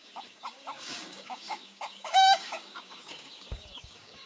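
Chickens clucking in short, separate notes, with one loud, clear squawk about halfway through.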